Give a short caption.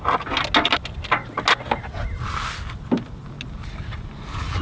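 A quick run of sharp clicks and rattles as the spark plug cap is twisted and pulled off a Vespa LX scooter's spark plug.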